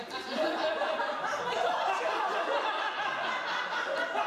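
Audience laughing, many voices at once.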